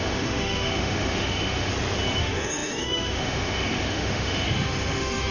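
A vehicle's reversing alarm beeping steadily, a little more than once a second, over the low rumble of a running engine, with a brief louder noise about two and a half seconds in.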